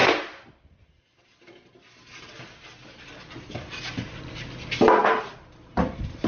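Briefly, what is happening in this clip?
A cardboard appliance box being sliced with a utility knife and torn and peeled away.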